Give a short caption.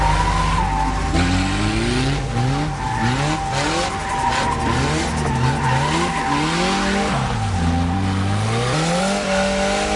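Nissan S13 drift car sliding under power: the engine revs up and down again and again as the throttle is worked, over the screech of spinning tyres.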